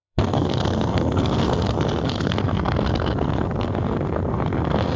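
Passenger ferry's engine running steadily with a low rumble, under a rush of wind on the microphone; it begins abruptly just after the start.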